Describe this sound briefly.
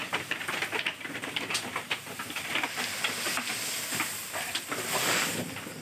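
Goats bleating now and then over a steady rustling and crackling of Napier grass being carried through bamboo goat pens.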